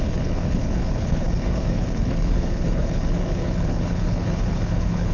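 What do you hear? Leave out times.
Land Africa ultralight's engine and propeller running steadily at takeoff power, heard from the open cockpit as a constant loud drone with a rushing noise, through the takeoff roll on a grass strip and into the climb-out.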